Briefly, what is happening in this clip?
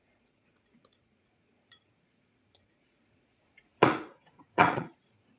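Kitchen glassware and a metal utensil clinking: faint small clicks.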